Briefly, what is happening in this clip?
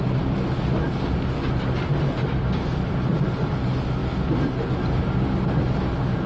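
Running noise heard inside a JR 311-series electric train car: a steady rumble of steel wheels on the rails, with a few brief louder clacks over rail joints.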